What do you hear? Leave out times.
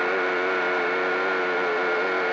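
A steady pitched tone with several overtones, heard over CB radio reception with a hiss of static.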